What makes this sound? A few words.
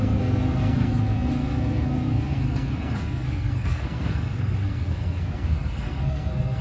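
train horn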